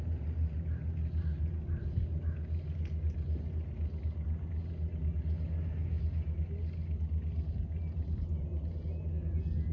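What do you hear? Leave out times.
A steady low rumble.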